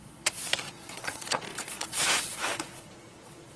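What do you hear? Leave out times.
Hard plastic clicks and taps from a multi-disc DVD case being handled.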